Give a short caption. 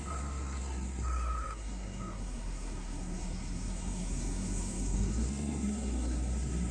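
Caterpillar 140GC motor grader's diesel engine running, its note rising and falling.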